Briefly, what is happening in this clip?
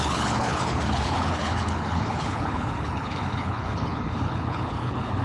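Street traffic.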